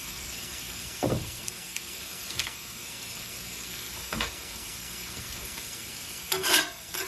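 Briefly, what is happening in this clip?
Chopped onions, peppers and garlic sizzling steadily in butter and oil in a cast iron skillet.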